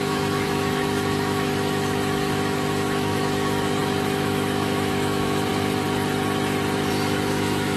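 Aquarium pump humming steadily, with a faint hiss of moving water.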